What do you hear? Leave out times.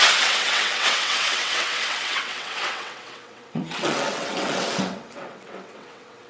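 Water from a kitchen tap runs in several bursts.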